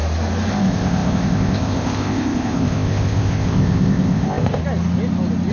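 1979 Ford pickup's engine running steadily at low revs as the lifted 4x4 crawls through snow, its pitch shifting slightly with the load.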